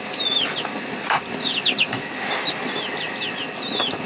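A heavy knife chopping down onto a wooden block: one sharp chop about a second in, then a lighter one about two seconds in. Birds chirp in short high calls throughout.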